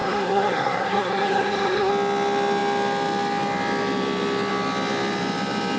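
Woodmaster 725 planer running steadily: an even machine hum with several held tones over a rushing noise, unchanging throughout.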